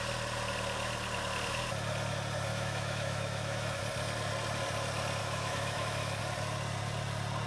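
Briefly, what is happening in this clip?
A VW Golf Mk4 1.8T (AUM) turbocharged four-cylinder engine starting. It fires at once.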